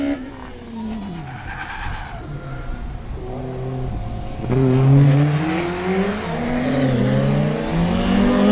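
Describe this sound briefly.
Rally car engine revving hard.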